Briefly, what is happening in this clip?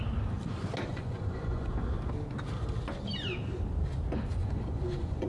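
Light, scattered clicks and taps of a compression tester's hose fitting being screwed by hand into a spark plug hole.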